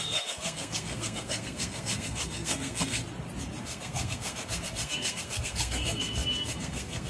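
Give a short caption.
Hacksaw cutting through the thick woody roots of a tree, in repeated rasping back-and-forth strokes. This is root pruning, which removes the heavy roots and leaves only the thin fibrous ones.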